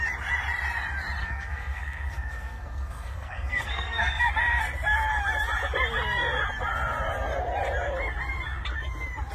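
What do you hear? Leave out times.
Many gamefowl roosters crowing over one another without pause, with clucking among the crows. A brief rapid rattle.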